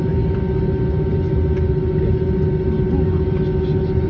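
Steady cabin noise inside an Airbus A320 as it moves back from the gate: a low rumble with a steady mid-pitched drone over it, as from the aircraft's air-conditioning, APU or engines.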